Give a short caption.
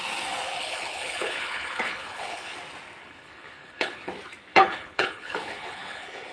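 Marinated chicken pieces sizzling in a non-stick pan while a spatula stirs them, with a soft frying hiss and several sharp scrapes and knocks of the spatula against the pan.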